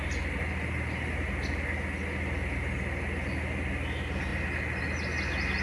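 Steady hiss and static from the Xiegu X6100 HF transceiver's speaker as it receives with no strong signal, with a low steady hum underneath.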